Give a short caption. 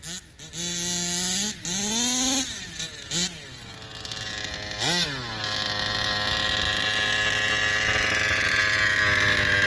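HPI Baja 5B RC buggy's two-stroke petrol engine, geared 19/55, revving in short throttle blips.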